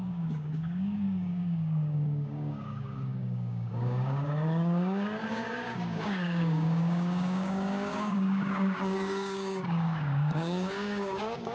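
A rally car's engine revving hard, its pitch repeatedly rising and falling with throttle and gear changes, with tyres squealing as the car slides.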